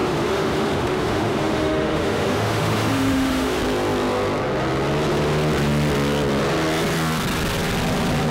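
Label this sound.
motorcycle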